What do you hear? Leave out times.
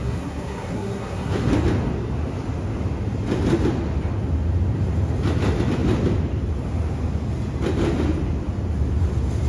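Norfolk Southern freight train rolling past.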